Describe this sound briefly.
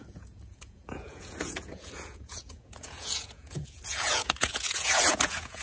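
Paper wrapper being peeled and torn off a refrigerated dough tube.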